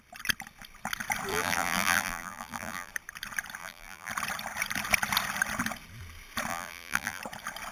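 Shallow river rapid rushing and splashing around and over a camera at water level. It starts quiet, then rises into a dense rush about half a second in, with many sharp splashes of water hitting the camera.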